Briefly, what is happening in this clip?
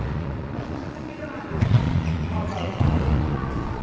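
Volleyball being played in a large indoor hall: the ball being struck and bouncing off the court floor, with players calling out and talking.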